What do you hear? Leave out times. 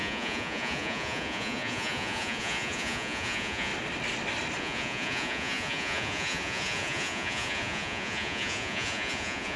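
Freight wagons of a long train rolling past, steel wheels clattering over the rail joints in a steady, unbroken rumble.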